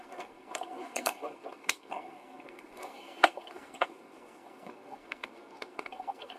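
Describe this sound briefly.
Irregular small clicks and taps of plastic toy parts as a transformable wolf mech figure is handled and a rocket launcher is fitted onto it.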